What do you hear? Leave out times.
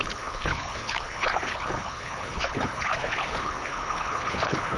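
River water rushing past a kayak in choppy current, with many short splashes and drips from paddle strokes.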